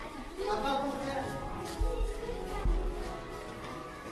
Schiltigheim, France - La cours de récréation - Part 2
Recorded by the children of Mermoz School in Strasbourg, using a parabolic reflector and Zoom H1 recorder, some children playing in the schoolyard afterschool.
28 January 2016, ~17:00